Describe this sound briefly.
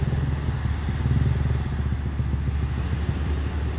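Heavy truck engine running steadily close by, a loud, even low rumble.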